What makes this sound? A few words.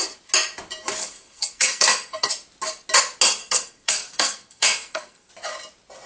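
pots and pans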